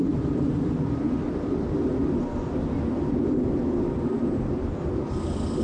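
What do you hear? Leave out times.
Steady low drone of distant engines that swells and fades slightly.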